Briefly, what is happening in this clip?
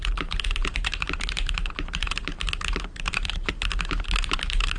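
Fast, continuous typing on a KBD67Lite R2 gasket-mount mechanical keyboard with C³EQUALZ Tangerine linear switches and a polycarbonate plate: a dense, unbroken stream of keystroke clacks.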